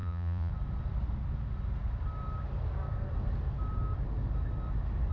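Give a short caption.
Volvo compact excavator's diesel engine running close by with a steady low rumble.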